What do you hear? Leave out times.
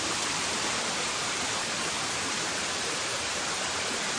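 Waterfall and rocky stream: water rushing steadily over boulders in one constant hiss.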